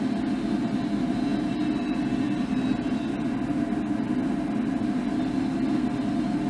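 SKIQ 16 CNC single-column vertical lathe running with its empty table turning: a steady low mechanical hum with a fainter higher tone over it.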